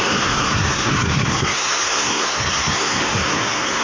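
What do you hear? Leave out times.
Sea surf washing on the shore as a steady hiss.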